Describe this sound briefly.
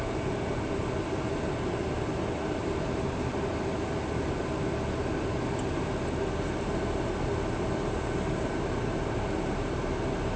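Airbus A330-900neo's Rolls-Royce Trent 7000 turbofan engines running in flight, heard inside the cabin beside the wing. The engine noise is a steady, even sound with several steady tones held over it.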